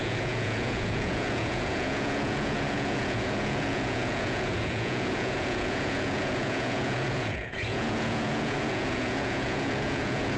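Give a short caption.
A small toy camera drone heard from its own onboard camera in flight: a loud steady buzz of its motors and propellers, the pitch shifting up and down as the throttle changes, with wind noise on the microphone.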